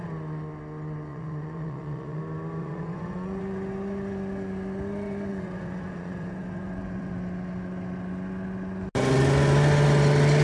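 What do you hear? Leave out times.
Arctic Cat snowmobile engine running, its pitch rising and settling as the throttle changes.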